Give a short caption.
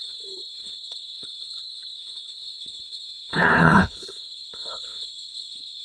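A constant high-pitched chorus of insects, with short, loud, wordless sounds from a man over it.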